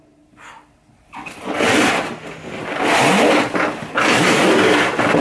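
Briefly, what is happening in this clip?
A large cardboard box being opened: cardboard scraping, sliding and rustling as the lid is worked off the inner tray, in uneven swells.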